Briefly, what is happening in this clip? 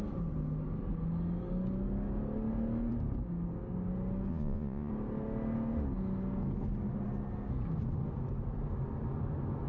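BMW B58 3.0-litre turbocharged inline-six, fitted with a carbon fiber intake, downpipe and axle-back exhaust, pulling through the gears.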